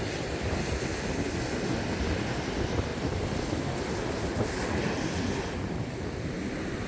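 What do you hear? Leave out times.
Small surf breaking and washing up over a sandy beach, with wind rumbling on the microphone.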